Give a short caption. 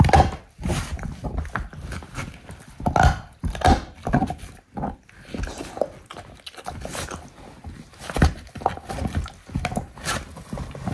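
A dog gnawing a lamb-bone chew: irregular sharp cracks and crunches as its teeth work the bone.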